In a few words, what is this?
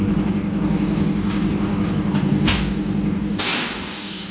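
factory machinery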